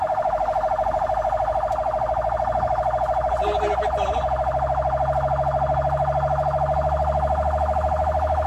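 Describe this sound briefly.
Fire engine's siren sounding without a break at one steady pitch, heard from inside the truck's cab over the low rumble of its engine.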